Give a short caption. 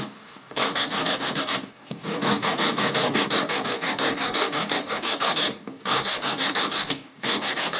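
A hand-held nail file rasps over the hardened resin-and-fibreglass layer of a nail in rapid back-and-forth strokes, in several runs with short pauses between them. This is the filing of the repair's surface to make it smooth and even.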